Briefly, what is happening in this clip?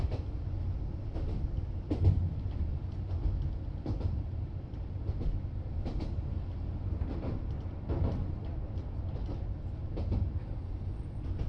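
Isumi 200-series diesel railbus running, heard from inside the car.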